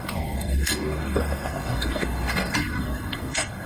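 Locking pliers being handled and adjusted on a steel workbench: a few sharp metallic clicks, the loudest about a second in and another near the end.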